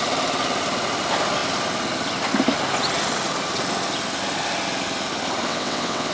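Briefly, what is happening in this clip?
Motorcycle engine running at low road speed.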